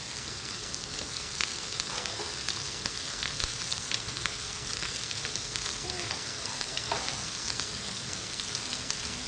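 Large bonfire of a piled wooden pyre burning hard: a steady hiss with frequent sharp crackles and pops from the burning wood.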